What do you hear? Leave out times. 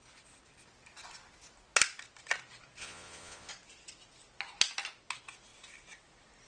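A plastic toy cake slice being pulled apart and unwrapped by hand: a string of sharp plastic clicks and snaps with paper crinkling between them.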